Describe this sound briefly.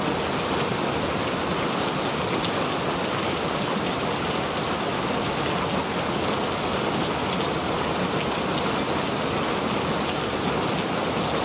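Steady rain: a dense, even patter of raindrops with no breaks or changes.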